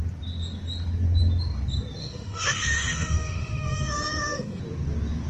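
A cat gives one long meow of about two seconds, starting about two seconds in, its pitch holding nearly level and dropping slightly at the end.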